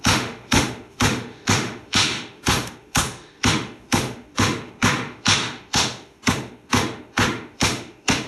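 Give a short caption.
Metal meat mallet pounding one-inch venison backstrap steak on a plastic cutting board, tenderising it for country fried steak.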